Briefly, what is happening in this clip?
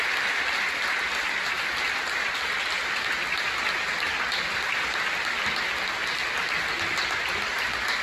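Large audience applauding, a dense, steady clapping.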